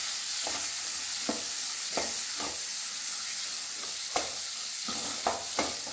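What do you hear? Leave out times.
Sliced onions sizzling in hot oil in a metal kadai, a steady frying hiss.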